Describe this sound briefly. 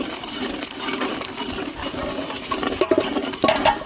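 Metal ladle stirring a thick curry in a large metal pot, with many irregular clicks and knocks of the ladle against the pot.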